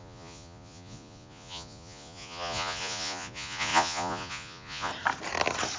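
Pages of a hardcover picture book being turned and handled: paper rustling and sliding against paper, faint at first, then louder from about two and a half seconds in.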